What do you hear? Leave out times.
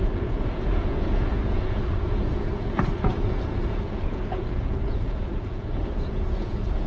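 Wind rushing over a GoPro microphone and bicycle tyres rolling on asphalt during a street ride, with indistinct voices of passersby.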